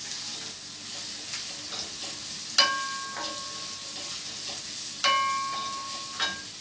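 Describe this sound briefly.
Diced onions sizzling in oil in a frying pan, stirred with a wooden spatula while being sautéed to golden brown.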